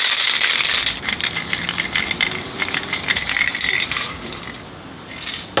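Aerosol spray paint can shaken hard, its mixing ball rattling rapidly: loudest in the first second, then softer and fading out about four and a half seconds in. A single sharp click comes just before the end.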